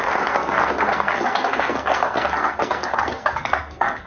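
Audience applauding, the clapping thinning out and dying away after a last burst about four seconds in.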